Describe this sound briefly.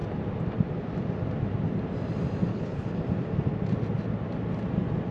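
Steady engine and tyre noise heard inside the cab of a truck driving along a wet road.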